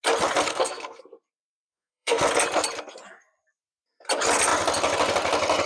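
Coleman CT200U mini bike's small single-cylinder engine being pull-started on choke: two pulls that briefly fire and die away, then on the third pull, about four seconds in, it catches and keeps running.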